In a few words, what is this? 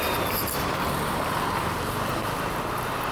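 traffic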